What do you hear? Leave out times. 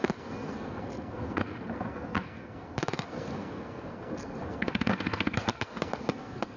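Aerial fireworks shells bursting: sharp booms and cracks at irregular intervals.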